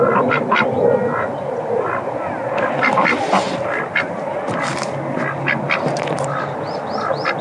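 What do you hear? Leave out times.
White domestic ducks quacking in frequent short calls.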